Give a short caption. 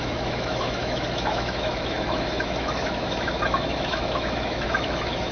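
Home fish aquarium's water circulating steadily: trickling and splashing with small scattered drips, over a low steady hum.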